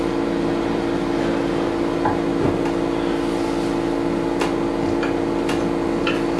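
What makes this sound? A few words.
wood carving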